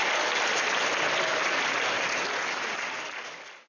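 Audience applauding after a performance; the clapping is cut off abruptly near the end.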